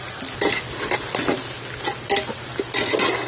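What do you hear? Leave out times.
Metal clinks and scrapes against a large metal cooking pot as a steel plate tips leaves in and a ladle stirs the raw shallots, dried red chillies and tomatoes. The clinks come in several separate strikes.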